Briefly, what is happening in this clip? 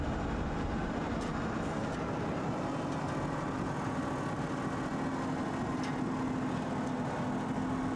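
Volvo L150H wheel loader's six-cylinder diesel engine running steadily while working.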